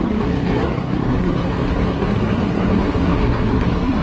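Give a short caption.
Go-kart engine heard from the driver's seat, running under power down a straight.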